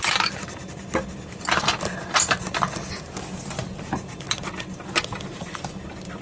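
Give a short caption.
Crayons clicking and tapping as they are picked through and set down on a table, with faint scratching of coloring on paper.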